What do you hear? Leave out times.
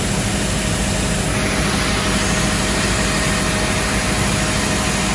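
Helicopter in flight heard from inside the cabin: a steady, loud drone of engine and rotor, with a few faint steady whining tones over it.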